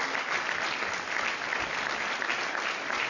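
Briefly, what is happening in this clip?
Audience applauding steadily and without a break for the whole stretch.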